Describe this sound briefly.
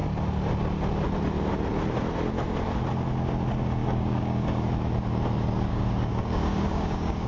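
KTM 1290 Super Duke R's big V-twin engine running under the rider at a mostly steady pitch, heard over a steady rush of wind and road noise.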